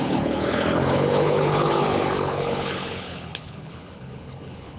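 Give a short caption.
Motor vehicles passing on the road.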